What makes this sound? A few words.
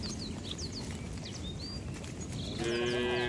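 cow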